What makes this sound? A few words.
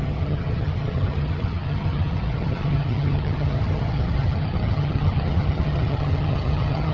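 tractor engine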